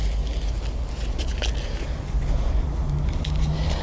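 Soil being pushed and pressed by gloved hands into a plastic pot, giving faint scattered crackles and scrapes over a steady low rumble. A brief low hum comes in about three seconds in.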